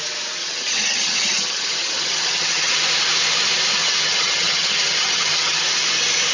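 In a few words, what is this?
grinder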